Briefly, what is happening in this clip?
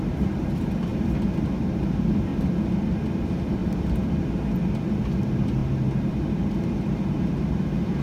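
Steady low cabin rumble of a Boeing 737-900 taxiing after landing, its CFM56 engines at idle.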